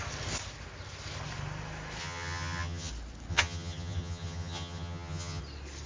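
Rustling of rose foliage and a couple of small sharp snaps as gloved hands break off faded roses, over a low steady hum.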